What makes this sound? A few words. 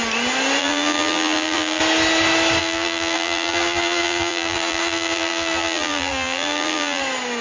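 electric motor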